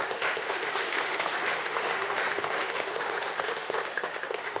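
Audience applauding: many hands clapping together, starting suddenly, holding steady, then dying away near the end.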